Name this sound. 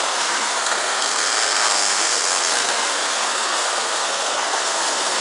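stream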